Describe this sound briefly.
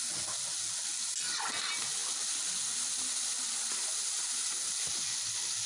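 Small pieces of dough deep-frying in hot oil in a metal pan, with a steady sizzle.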